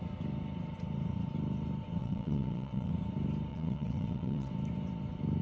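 Munchkin cat purring close by, a low steady rumble that swells and eases in waves a little under a second apart.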